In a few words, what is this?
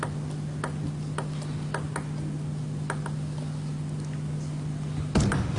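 table tennis ball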